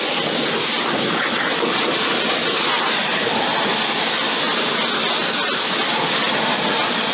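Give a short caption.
Pressure washer spraying a steady high-pressure jet of water onto a car's alloy wheel and wheel arch.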